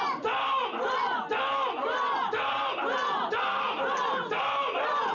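A man shouting loud, rhythmic cries into a microphone through the PA, about two rising-and-falling cries a second, with a crowd of voices behind.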